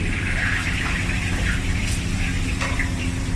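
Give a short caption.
Steady low hum of a restaurant kitchen at work.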